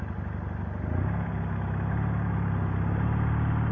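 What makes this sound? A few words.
motorcycle engine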